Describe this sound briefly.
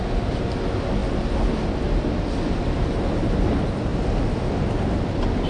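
Rainy city street ambience: a steady wash of passing traffic on wet roads, with a low rumble of wind on the microphone.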